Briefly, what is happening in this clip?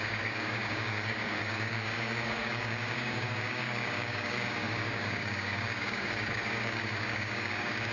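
The six brushless motors and propellers of a Y6 multicopter running in flight, a loud, steady whine heard right beside the props, its pitch shifting slightly with throttle.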